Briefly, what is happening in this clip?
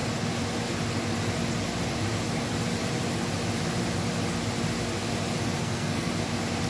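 Steady mechanical drone of running shop equipment: an even rushing hiss with a constant low hum under it, unchanging throughout.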